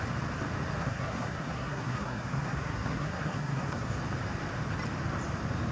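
Steady low hum of idling vehicle engines under a constant hiss, unchanging throughout.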